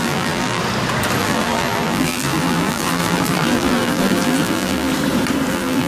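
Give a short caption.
Battered fritters deep-frying in a wok of hot oil, a steady bubbling sizzle.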